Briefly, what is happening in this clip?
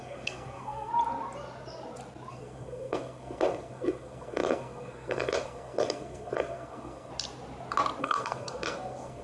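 Close-up crunching and chewing of something hard.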